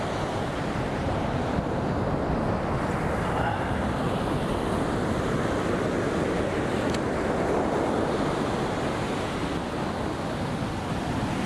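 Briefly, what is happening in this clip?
Ocean surf breaking on a sandy beach, a steady wash of noise that holds its level throughout.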